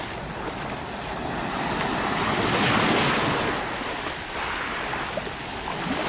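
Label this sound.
waves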